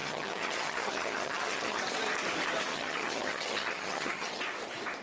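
Audience applauding, many hands clapping steadily, beginning to die away near the end.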